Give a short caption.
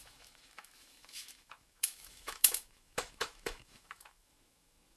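The hard plastic housing of a Makita DX01 dust extractor is handled and turned over on a metal tabletop, with scattered clicks and small clinks as the loosened screws come out.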